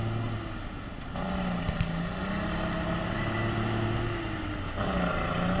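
Diesel engine of a semi tractor pulling a grain hopper trailer, running steadily. Its note changes about one and a half seconds in and again near five seconds. There is one short click about two seconds in.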